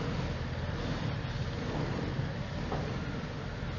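A motor vehicle's engine running steadily: a low, even rumble with a hiss of road noise over it.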